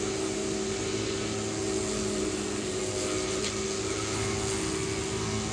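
Steady mechanical hum of a running motor, holding several constant pitches without change.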